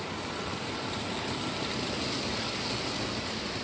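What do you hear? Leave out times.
Lionel O-gauge model passenger train rolling along three-rail tubular track.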